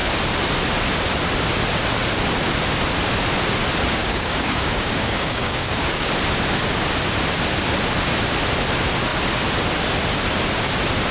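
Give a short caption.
Steady static hiss, even and unchanging, with no engine note or splashing standing out from it.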